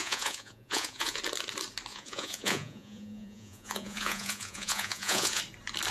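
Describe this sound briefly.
Clear plastic zip-lock bags crinkling and rustling as they are handled, with many small crackles and ticks.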